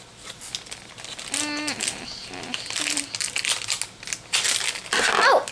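Thin clear plastic bag crinkling and crackling in small hands as it is snipped open with scissors and a toy figure is worked out of it.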